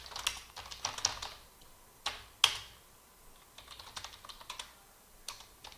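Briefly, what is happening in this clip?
Typing on a computer keyboard: irregular keystrokes in uneven runs.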